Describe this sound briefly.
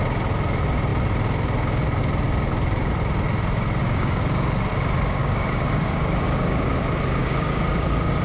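Motorcycle engine running at a steady cruising speed, heard from a helmet-mounted camera, with a steady rush of wind and road noise under a constant engine drone.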